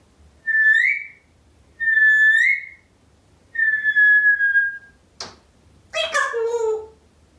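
African grey parrot whistling: two short whistles that rise at the end, then a longer, steadier whistle that sinks slightly. A single click follows, then a short falling call near the end.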